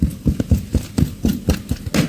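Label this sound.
knocks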